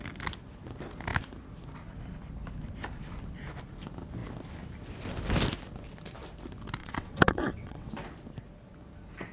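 A fresh-cut rose's stem and leaves handled close up: a few sharp snaps and crunches, with a longer rustle about five and a half seconds in.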